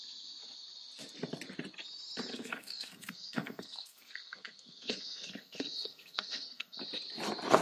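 Hands working on a plastic LED front grille, peeling the red protective liner off its double-sided tape: scattered rustles, crinkles and small clicks of plastic, film and cardboard, with one sharper knock near the end. A steady high buzz runs behind from shortly after the start.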